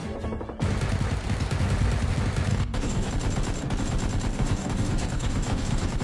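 Long, loud burst of rapid automatic gunfire, a continuous rattle of shots starting about half a second in, briefly breaking near the middle and cutting off just before the end.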